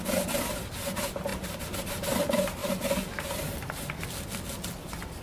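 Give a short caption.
Paint roller being rolled back and forth over the side of a polystyrene beehive box, a run of uneven rubbing strokes.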